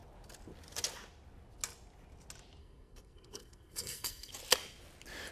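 Pencil scratching short layout marks on a pine 2x4 wall plate: a few quick strokes about half a second in and a cluster about three and a half seconds in, with a couple of light clicks between them.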